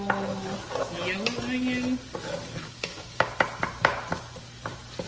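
Wooden spatula stirring and scraping diced potatoes sautéing in oil in a nonstick skillet, over a light sizzle. From about three seconds in, the spatula clicks repeatedly against the pan.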